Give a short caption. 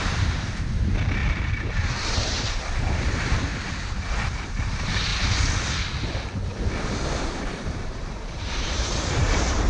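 Wind noise rumbling on the microphone of a camera carried down a ski slope at speed.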